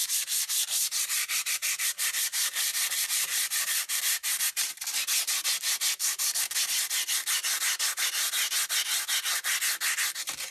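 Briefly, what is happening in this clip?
Sandpaper (220 grit) rubbed by hand in quick back-and-forth strokes on a cast iron drain pipe, scouring off surface rust.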